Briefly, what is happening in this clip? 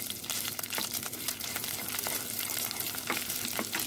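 Red pepper paste and pepper flakes crackling and sizzling in hot oil in a pot while a wooden spatula stirs them.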